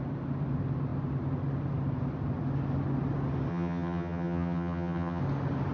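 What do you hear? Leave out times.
Rubber-tyred Montreal metro train (AZUR) pulling out of the platform.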